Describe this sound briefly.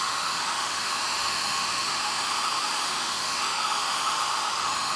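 Small handheld hair dryer running steadily, blowing wet acrylic paint across a canvas.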